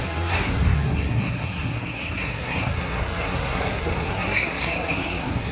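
Truck engines running as loaded trucks move slowly across a ferry landing, a deep rumble that swells about a second in. A thin high squeal sounds twice, each time for a second or two.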